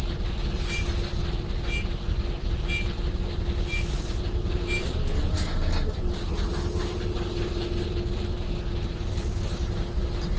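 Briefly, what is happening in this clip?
Optare Solo bus heard from inside the saloon, its diesel engine running with a steady low hum and rumble.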